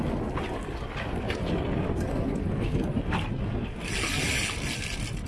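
Wind buffeting the microphone over water washing along the hull of a small sailboat under sail. A louder rushing hiss lasts about a second and a half near the end.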